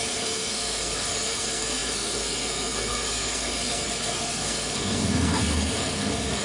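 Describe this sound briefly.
Steady hissing noise of power-tool work on wood, changing in tone a few times.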